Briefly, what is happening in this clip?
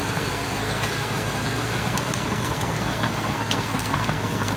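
Caterpillar crawler dozer's diesel engine running steadily while it works.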